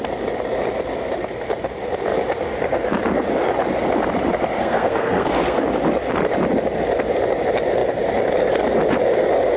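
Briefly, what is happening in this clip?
Skateboard wheels rolling over pavement in a steady rumble.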